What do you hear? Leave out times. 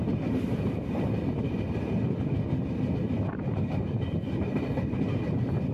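Kongu Superfast Express passenger train running at speed: the steady noise of wheels on rails and the rocking coach, with a faint steady high whine above it.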